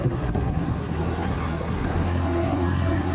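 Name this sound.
4x4 engine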